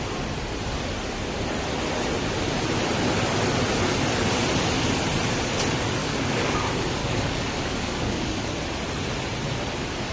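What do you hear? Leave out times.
Steady rush of choppy sea mixed with wind buffeting the microphone.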